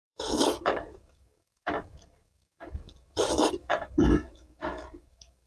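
Close-miked eating sounds: wet chewing and mouth smacking while eating catfish in tongseng broth by hand, in irregular bursts with the loudest a little before four and a half seconds in.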